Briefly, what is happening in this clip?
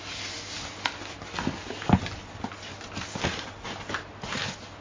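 Hands handling and opening a taped cardboard shipping box: cardboard and packing tape rustling and scraping, with many sharp taps and knocks against the desk.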